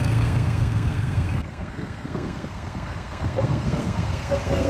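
Wind buffeting the microphone over the running of a motorbike on the road. The sound drops and changes character suddenly about one and a half seconds in.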